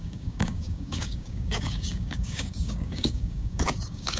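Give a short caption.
Magic: The Gathering cards being handled and squared up in the hands: a faint, irregular scatter of small clicks and soft slides as the cards tap and rub against each other.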